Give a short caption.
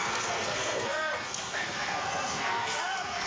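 Echoing gym sound of a youth basketball game: basketballs bouncing on the hardwood floor amid many overlapping voices of players and spectators.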